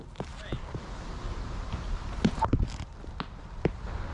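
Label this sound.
cricket ball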